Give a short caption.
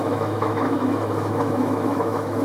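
Boxford metric lathe starting up and running at slow speed with the leadscrew engaged for a trial thread-cutting cut.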